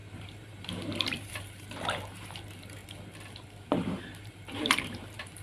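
Spatula stirring coconut-milk curry in a non-stick pan: a handful of short wet swishes and sloshes about a second apart, over a low steady hum.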